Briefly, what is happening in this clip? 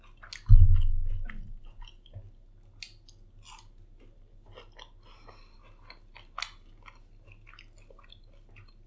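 Close-mic chewing of a crunchy Flaming Hot Cheetos-coated fried pickle, with many small crisp crunches and mouth clicks.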